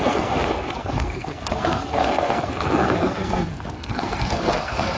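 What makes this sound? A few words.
water splashing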